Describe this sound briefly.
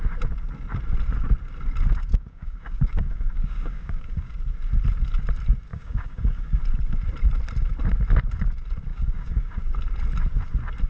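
Wind rushing over the microphone of a camera mounted on a mountain bike descending a dirt trail, with constant rattling and knocks from the bike over rocks and roots.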